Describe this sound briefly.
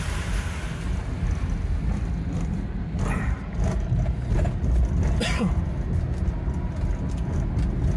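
Car cabin noise while driving: a steady low engine and road rumble.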